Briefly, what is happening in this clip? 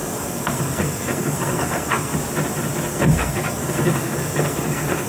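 Ballpoint pen scratching in quick, short strokes on drawing paper laid over inked plexiglass.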